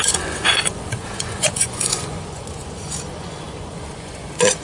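Sharp metal clicks and clinks from the rocker arms and valve springs of a Packard 374 V8 as a stuck exhaust valve is worked free by hand: a handful of separate taps, some ringing briefly, the loudest near the end.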